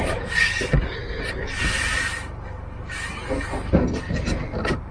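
Laminate floor boards being shifted and pressed into place by hand: rubbing and scraping of board on board, with a soft knock about a second in and another near four seconds.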